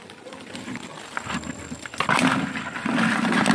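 Rustling and brushing through grass and undergrowth on foot, with a sharp knock about two seconds in, followed by louder close handling noise.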